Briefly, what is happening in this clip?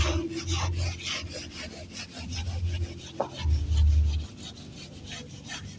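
Chalkboard eraser wiping across a chalkboard in quick repeated scrubbing strokes.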